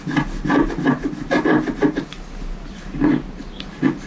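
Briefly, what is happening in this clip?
Wooden scratch stick scraping the black coating off scratch-art paper in quick short strokes.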